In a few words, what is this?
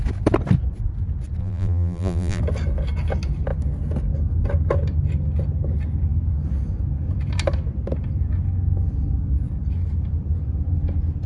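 metal parts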